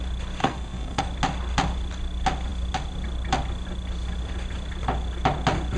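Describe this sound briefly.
Chalk clicking against a chalkboard while a line of words is written.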